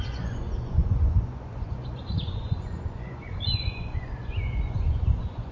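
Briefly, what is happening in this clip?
Several songbirds singing and chirping in short, varied phrases, with a low rumble that swells and fades underneath.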